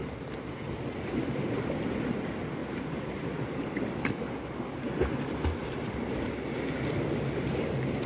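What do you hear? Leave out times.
Sea swell washing against a rocky shore, rising and falling in slow surges, with some wind on the microphone.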